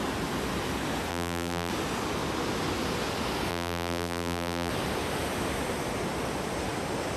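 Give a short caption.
Niagara Falls: heavy water pouring, a loud, steady rush that never lets up.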